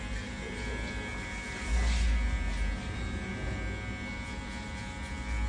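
Electric hair clippers running with a steady hum as they cut hair in a fade.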